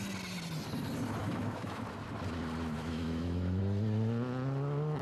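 Skoda Fabia R5 rally car driven flat out on a gravel stage, the loud engine note with gravel and tyre noise. The pitch drops briefly early on as the driver lifts, then climbs steadily under acceleration, with a quick break for a gear change near the end.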